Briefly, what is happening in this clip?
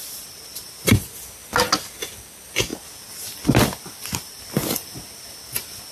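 A series of sharp, irregular knocks and thuds, about ten in all.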